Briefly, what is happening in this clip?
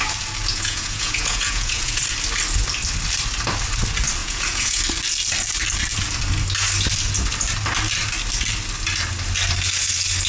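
Threadfin fish fillet frying in shallow oil in a wok.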